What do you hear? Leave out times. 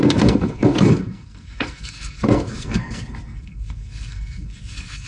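Irregular clunks and knocks of a snowmobile's hex drive shaft being worked through the drive sprockets and rubber track.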